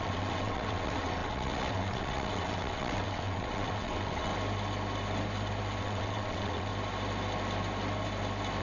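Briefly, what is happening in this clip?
Diesel engine of a backhoe running steadily as the machine is driven, heard up close from the hood next to the exhaust stack.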